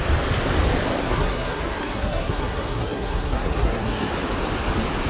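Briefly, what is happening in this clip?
Small waves washing over a rocky shoreline, with wind rumbling on the microphone.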